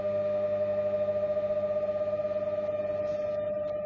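A steady droning hum made of a few held tones, fading slowly.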